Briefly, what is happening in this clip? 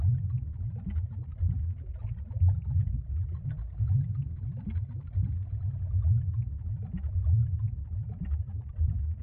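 Underwater ambience: a continuous low, surging rumble with a bubbly, watery texture over it.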